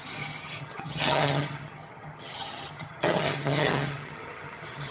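Pencil scratching across a pine board as a circle is traced with a thin plywood strip pivoting on a nail, with a louder scraping stroke about a second in and two more a little past the middle.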